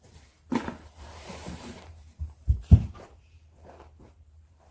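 Clothing and packaging rustling as garments are handled and pulled out of a box, with a couple of dull thumps near the middle, the second one the loudest.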